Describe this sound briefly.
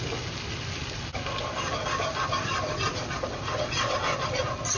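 A wire whisk stirring flour into sizzling melted butter in an enameled cast iron pan.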